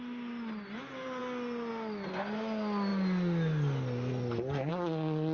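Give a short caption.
Rally car engine at high revs.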